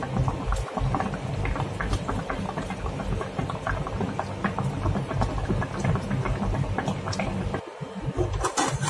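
Pot of fish soup with leafy greens at a rolling boil, bubbling with a dense patter of small pops. Near the end a brief, louder clatter comes as a metal ladle goes into the pot.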